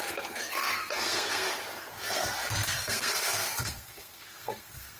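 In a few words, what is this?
knocks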